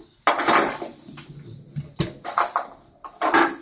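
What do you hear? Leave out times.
Irregular knocks, taps and clatters on a bare wooden floor as a crawling baby's hands and knees hit the boards and small toys drop and knock about.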